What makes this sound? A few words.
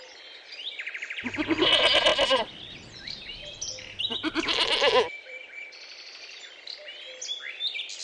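goat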